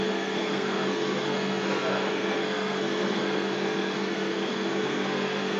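Steady electrical hum with a constant hiss underneath, unchanging throughout.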